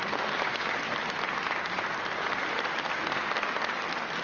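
Audience applauding steadily: a dense, even clatter of many hands clapping, greeting the conductor's entrance onto the stage.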